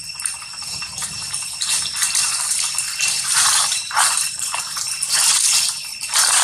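Dry fallen leaves crunching and rustling underfoot in irregular bursts, with the loudest crunch near the end. A faint, steady, high-pitched whine runs underneath.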